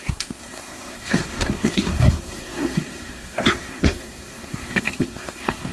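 Handling noise from plush toys being picked up and moved by hand close to the microphone: scattered soft knocks and bumps with brief fabric rustling, the sharpest at the start and about three and a half seconds in.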